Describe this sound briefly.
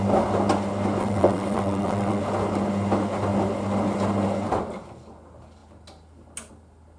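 Hoover DYN9144D3X washing machine taking in water for its final rinse: a steady rush of water with a low hum.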